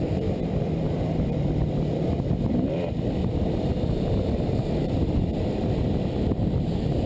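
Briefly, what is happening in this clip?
Dirt bike engine running hard while riding, its pitch rising and falling with the throttle and gear changes, heard loud and close from the bike itself with rushing noise underneath.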